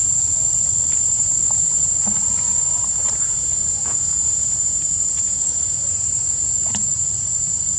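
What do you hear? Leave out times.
Steady, unbroken high-pitched drone of insects in tropical forest, holding one level throughout.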